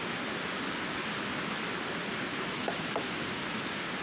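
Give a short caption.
Steady rush of a stream flowing over rocks.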